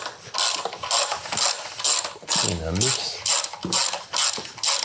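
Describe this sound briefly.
Large hand ratchet wrench being worked back and forth to loosen a bolt.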